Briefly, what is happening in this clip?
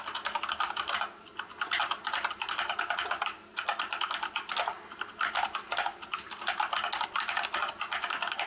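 Fast continuous typing, about 60 words a minute, on a hand-wired Dactyl Manuform split keyboard with silicone-lubed Gateron Brown tactile switches in a wood-filament case. The keystrokes come in a dense stream, broken by a few brief pauses.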